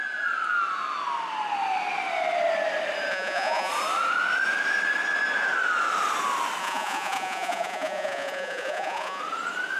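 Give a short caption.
A fire engine idling.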